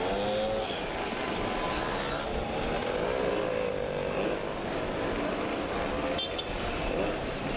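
Several mopeds and small motorcycles pulling away one after another. Their engines rise and fall in pitch as each passes close by.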